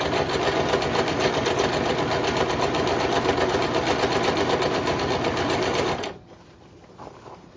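Simplicity domestic sewing machine running at speed, stitching through layered fabric with a fast, even needle rhythm. It stops about six seconds in.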